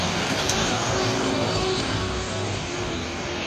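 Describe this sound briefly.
Street traffic: cars and a city bus running along a boulevard, a steady rumble of engines and tyres.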